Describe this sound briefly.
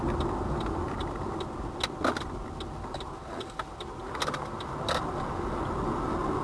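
Steady road and engine noise inside a moving car, picked up by a dash cam's built-in microphone. Scattered sharp clicks and rattles come through.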